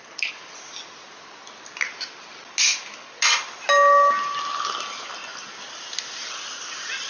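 An aluminium can of Chilsung Cider soda cracked open: a sharp pop and hiss about two and a half seconds in, a second sharp click a moment later, then a steady fizzing hiss of carbonation that lasts until near the end.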